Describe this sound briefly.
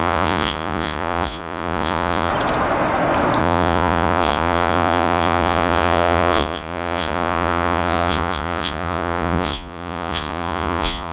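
Metal clinks from an open-end wrench and heavy tyre-protection chain links as a bolt on the chain is tightened. The clinks come at scattered moments over a steady noise with a low hum.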